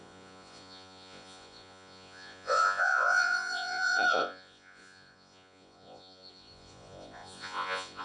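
A rooster crows once: a single call of just under two seconds that rises at the start, holds its pitch, then breaks off. Faint clicks and scrapes of a fork on a plate come near the end.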